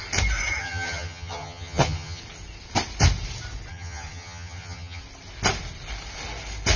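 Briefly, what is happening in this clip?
Sacks of shrimp feed dropped one after another onto a stack as they come off a truck: about ten dull thuds at uneven intervals.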